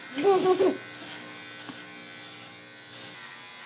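Electric beard trimmer buzzing steadily as it cuts beard hair from the jaw and chin. A short burst of voice breaks in about half a second in.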